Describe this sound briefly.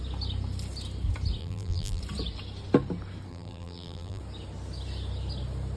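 Small birds chirping and twittering over a steady low rumble.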